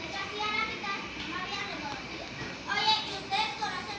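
Children's voices talking over one another, with two louder calls about three seconds in.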